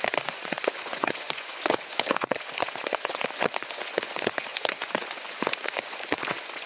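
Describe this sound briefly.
Steady heavy rain falling on a tent, with a dense, unbroken run of sharp separate drop hits close by.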